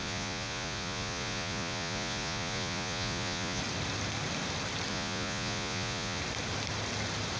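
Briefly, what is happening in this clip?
Steady rain falling, with a few sharp ticks scattered through it.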